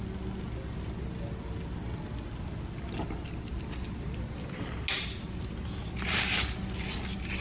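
Close-up eating sounds of a person eating a red icy dessert with a plastic spoon over a low steady room hum. A single sharp click comes about halfway through, then a run of uneven scraping and wet mouth noises near the end as the spoon digs into the ice.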